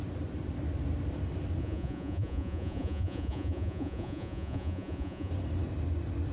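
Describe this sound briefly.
Inside an R160A subway car running on elevated track: a steady rumble and hum.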